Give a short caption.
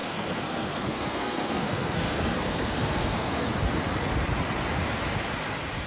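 Ocean surf breaking and washing up a sandy beach.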